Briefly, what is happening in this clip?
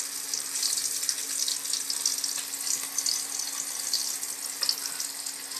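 A steady crackling hiss, like food sizzling in hot oil or running water, over a steady low hum.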